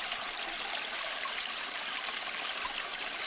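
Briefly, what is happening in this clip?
Aquarium water trickling and bubbling steadily from the tank's filter and air bubbles, with many small pops and splashes.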